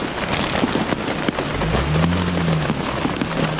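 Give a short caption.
Many fireworks going off at once.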